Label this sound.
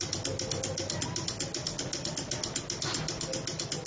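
relay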